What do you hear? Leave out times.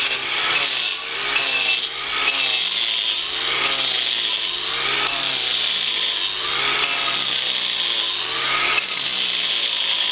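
Angle grinder fitted with an Arbortech TurboPlane disc planing oak.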